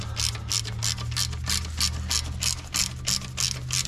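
Hand ratchet wrench clicking at an even rate of about four clicks a second as it is swung back and forth, running down a small bolt that takes only light torque. A steady low hum sits underneath.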